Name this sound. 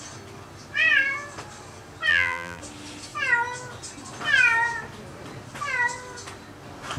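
cat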